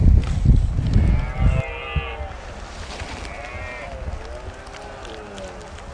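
Wind rumbling on the microphone for about two seconds, then three short, wavering bleating calls from distant grazing animals.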